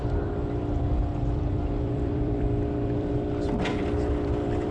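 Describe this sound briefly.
Steady engine drone of a motorboat running at a distance, holding one even pitch, over a low rumble of wind and water. A few sharp clicks are heard.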